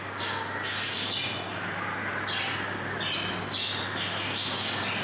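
Short, high squawking bird calls, about two a second, over a steady low hum.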